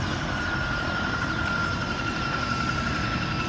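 Distant helicopter turbine running: a steady high whine that drifts slowly down in pitch over a low rumble.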